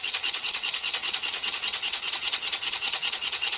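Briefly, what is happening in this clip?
Fujifilm GFX 100 medium-format mirrorless camera's mechanical focal-plane shutter firing in a continuous burst with no lens mounted.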